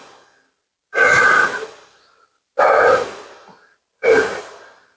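A man breathing heavily: three audible breaths, about one every one and a half seconds, with silence between them.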